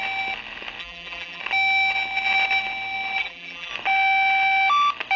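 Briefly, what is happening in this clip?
Tone probe's speaker giving out the PoE Pro tester's tone: a loud, alarm-like tone that steps between two pitches over a hiss. It gets louder in stretches as the tone is switched between all of the cable's pins and only certain pins.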